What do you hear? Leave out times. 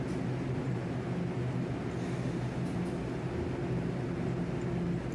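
Electric commuter train standing at the platform, its onboard equipment and air conditioning giving a steady low hum.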